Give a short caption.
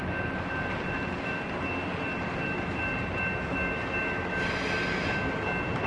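A very slow-moving intermodal freight train rolling by with a steady rumble and a steady high-pitched wheel squeal. Now and then there is a short clank or screech.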